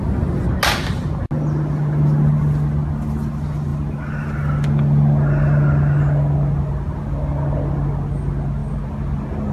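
A steady low engine hum holding two low tones, with a single sharp click about half a second in.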